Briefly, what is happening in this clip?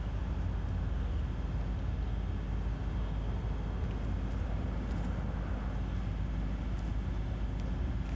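Steady noise of road traffic crossing the highway bridge overhead, with a deep low rumble and a faint steady hum.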